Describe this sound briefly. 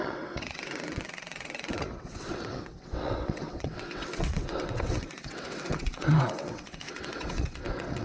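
Mountain bike rolling along a dry dirt singletrack: tyres crunching over earth and dead leaves while the bike rattles over the bumps, with a few louder knocks.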